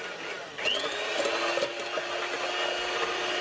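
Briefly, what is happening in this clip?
Breville Twin Motor electric hand mixer running, its beaters whisking chilled liquid whipping cream in a steel bowl to bring it to soft peaks.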